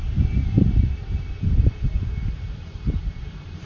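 Wind buffeting an outdoor microphone: an uneven low rumble that swells and fades in gusts.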